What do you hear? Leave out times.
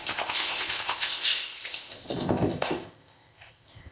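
Water splashing in noisy bursts over a wet dog's coat and a concrete floor during a hose bath.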